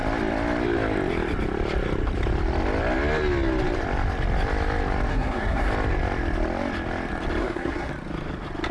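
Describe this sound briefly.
Kawasaki KLX110 pit bike's small air-cooled single-cylinder four-stroke engine revving up and backing off again and again as it is ridden, heard close up. Wind rumbles on the microphone underneath.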